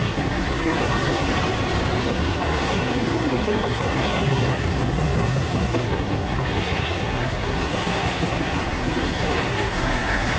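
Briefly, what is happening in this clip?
Double-stack intermodal freight cars rolling past close by: a steady rumble and clatter of steel wheels on the rails.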